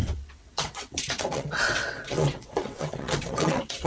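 A low thump, then a run of light clicks and knocks from objects being handled, the loudest about three and a half seconds in.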